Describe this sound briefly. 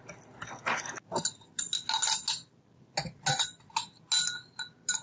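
A metal spatula clinking and scraping against a glass jar while scooping dark granules: a string of irregular sharp clinks, some with a short ring, in several clusters.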